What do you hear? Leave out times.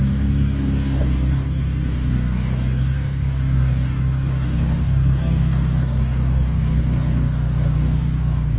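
Diesel engine of heavy earthmoving machinery running steadily.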